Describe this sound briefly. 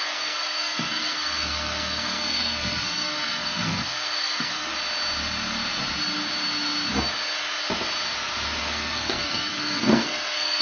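Cordless drill running steadily with a high whine, boring holes through a thin aluminium mess tin lid, with a few sharp clicks.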